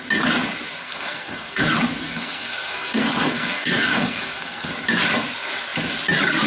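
Spatula scraping and tossing chicken pieces in a thick sauce in a nonstick wok, about one stroke a second, over a steady sizzle of the sauce cooking.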